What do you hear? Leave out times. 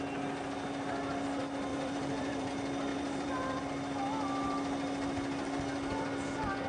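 Concrete mixer truck running while parked, a steady hum at one pitch throughout. Snatches of distant voices come and go over it.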